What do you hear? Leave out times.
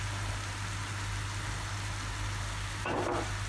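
Hand stirring wet gram flour batter in a ceramic bowl, with scattered sharp knocks against the bowl over a steady hiss.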